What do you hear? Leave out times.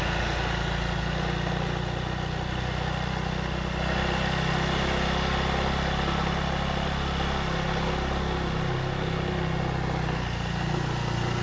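Motorcycle engine running steadily while under way.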